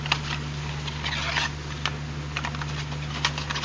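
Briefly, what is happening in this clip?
Scattered light clicks and clinks of hand tools and metal parts being handled during engine assembly, over a steady low hum.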